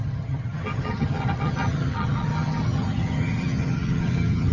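Parade motorcycles riding past, with a run of short horn beeps about a second in, then a motorcycle engine growing louder and rising slightly in pitch as it draws near.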